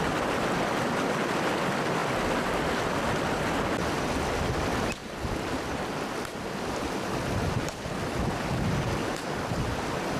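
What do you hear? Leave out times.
Shallow river rushing over rocks: a steady, full noise of running water, with a few short sharp clicks in the later part.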